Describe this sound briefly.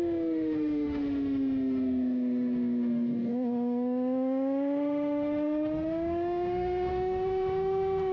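2005 Honda CBR600RR's inline-four engine, heard from a camera on the bike.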